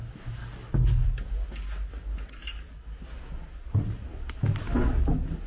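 A heavy thump about half a second in, then a run of lighter knocks and clicks near the end.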